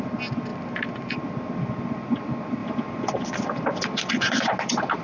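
Paper rustling and crinkling as the pages of a glossy promotional booklet are handled and turned. A few faint clicks come first, then a quick run of crackles in the second half.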